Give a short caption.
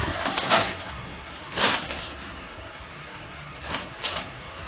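Peterbilt 320 side-loading garbage truck with a compressed-natural-gas engine running steadily, with repeated sharp air hisses and bangs as it works the carts along the curb.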